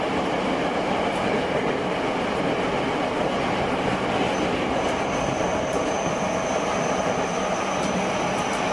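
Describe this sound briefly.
Onboard running noise of a Tokyo Metro 05N-series subway train travelling at speed: a steady rumble of wheels on rail.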